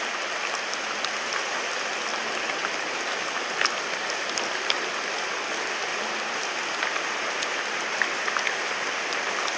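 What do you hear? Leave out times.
Steady rain falling, with occasional sharp ticks of single drops landing close by.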